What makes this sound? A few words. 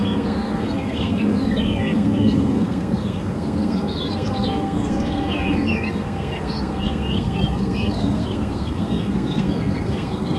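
turboprop airliner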